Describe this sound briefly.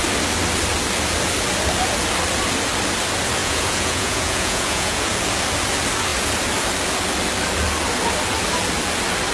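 Floodwater rushing fast down a street around parked cars, a steady loud rushing hiss, with one brief thump near the three-quarter mark.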